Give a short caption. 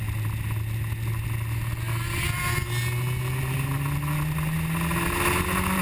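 Suzuki GSX-R 750's inline-four engine heard from the rider's seat, running steadily at cruising speed over wind noise.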